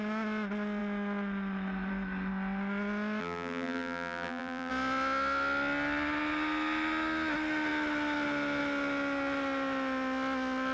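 Motorcycle engine running at high revs under load on track. Its note dips a little, climbs steadily for several seconds as the bike accelerates, then holds nearly level.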